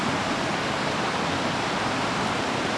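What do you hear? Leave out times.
Steady rush of a shallow, rocky river running over rapids.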